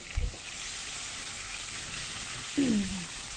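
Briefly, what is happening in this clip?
Rohu fish heads sizzling as they fry in oil in a metal karahi, turned with a metal spatula.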